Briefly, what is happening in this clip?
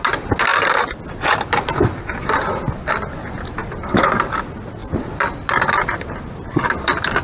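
Footsteps and trekking-pole tips on limestone rock and scree: irregular sharp clicks of pole and boots striking rock, with small loose stones clinking and clattering.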